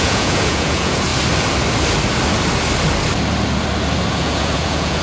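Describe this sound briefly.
Flooded, muddy river rushing steadily.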